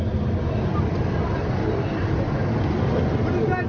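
Loud, steady low rumble with no clear beat, and a voice starting near the end.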